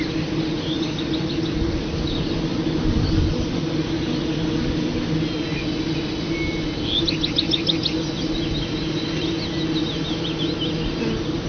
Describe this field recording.
Bees collecting pollen in Sycamore. Zoom H2N